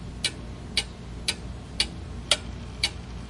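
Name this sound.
clock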